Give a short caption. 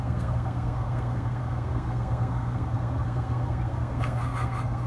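Steady low machine hum over a faint hiss.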